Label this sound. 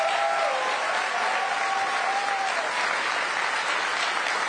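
crowd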